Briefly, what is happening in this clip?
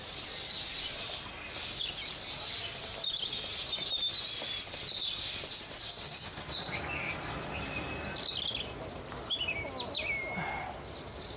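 Small birds chirping and twittering, a scatter of short chirps and quick sliding notes, over steady outdoor background noise.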